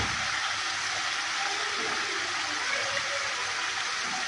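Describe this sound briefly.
Chicken with tomatoes and spices sizzling in hot oil in an aluminium karahi, stirred with a wooden spatula that scrapes and knocks against the pan now and then.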